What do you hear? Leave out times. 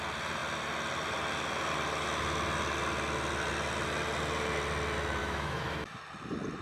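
Kubota M6040SU tractor's four-cylinder diesel engine running steadily under load while pulling a disc plough through the field.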